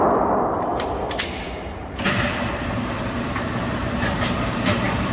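Motorized overhead target carrier at an indoor range running along its track, bringing the paper target back. A few faint clicks come first; the carrier starts about one and a half seconds in, and there is a sharp click near the end.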